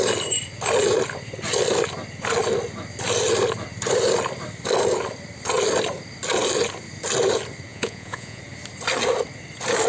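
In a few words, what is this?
milking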